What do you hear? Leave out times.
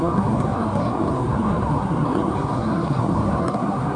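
Steady low rumbling noise with faint, scattered light clicks of a cat chewing food from a plastic dish.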